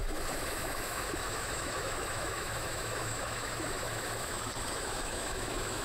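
Shallow creek water flowing, a low, steady trickling hiss.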